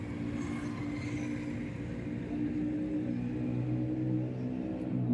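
A motor vehicle engine running loud and steady, its pitch dipping briefly near the end.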